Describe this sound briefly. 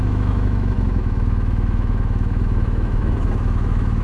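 BMW R1250 GS Adventure's boxer twin running steadily at low revs as the motorcycle rolls at walking pace and slows to a stop.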